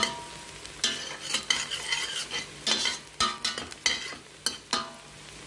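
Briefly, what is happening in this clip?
A metal spatula scrapes and clinks against a stainless steel pot in irregular strokes, stirring chopped onion and garlic frying in oil, over a faint sizzle.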